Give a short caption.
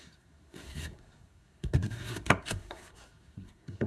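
Chef's knife chopping carrots and celeriac on a wooden cutting board.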